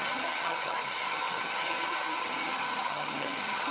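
Hair dryer running steadily: a loud, even rush of air with a steady whine on top.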